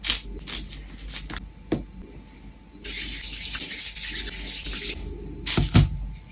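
Hands handling cookie dough on parchment paper: light taps as dough cubes are picked up and a hissy rubbing for about two seconds in the middle, then a dull thump near the end.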